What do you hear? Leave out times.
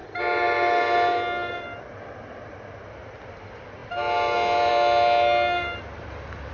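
NJ Transit commuter train approaching, its horn on the leading cab car sounding two long blasts and a short one.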